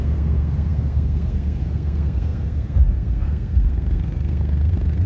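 Small motorcycles riding past on a road, with a steady low rumble.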